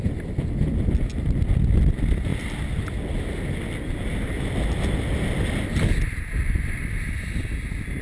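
Wind buffeting the microphone of a camera on a paraglider in flight: a steady low rush with no pitch, strongest about one to two seconds in. A single sharp click about six seconds in.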